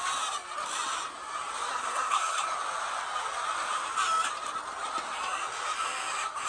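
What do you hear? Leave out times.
A large flock of white hens clucking continuously, many voices overlapping into a steady din.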